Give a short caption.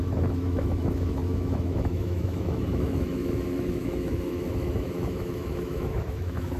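Boat outboard motor running steadily with the boat under way, over rushing wind and water noise.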